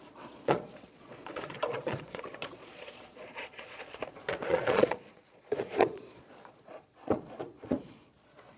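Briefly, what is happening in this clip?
Radiator, with its aluminium core and plastic end tanks, being worked down into its mounting: irregular knocks, clicks and scrapes as it rubs and bumps against the surrounding plastic parts and the AC condenser.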